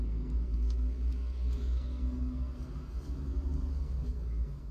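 Kei van driving: steady low engine and road rumble with a faint engine drone.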